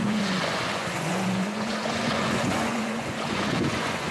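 Jet ski engine droning across the water; its pitch dips for about a second near the start and then rises back. Wind buffets the microphone throughout.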